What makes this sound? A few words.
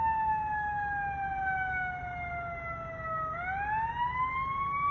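siren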